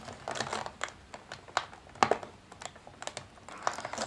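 Plastic blister pack and cardboard backing card clicking and crinkling in quick, irregular ticks as it is worked open by hand along its perforated line.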